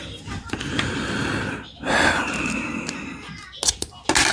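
Scissors snipping at packing tape wrapped around a plastic card holder: a few sharp snips close together near the end, the last one the loudest. A short hiss comes about halfway through.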